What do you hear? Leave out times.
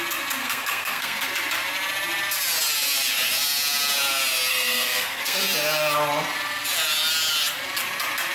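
Small rotary nail grinder (a nail Dremel) whirring, its pitch sagging and recovering again and again as it is pressed to the dog's nails, with stretches of rapid grinding chatter.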